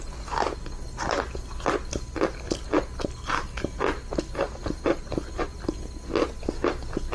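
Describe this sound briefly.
Crunching bites and chewing of a chunk of dry chalk in water and cream.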